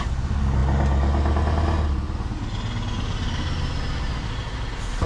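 A lorry's diesel engine drones low and steady from inside the cab while the truck is under way. The sound dips briefly at the start with a short hiss, and swells louder again near the end.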